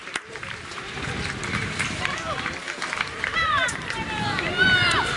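High-pitched shouts from players on a football pitch, with two loud calls about three and a half and four and a half seconds in, over open-air background noise with scattered sharp clicks.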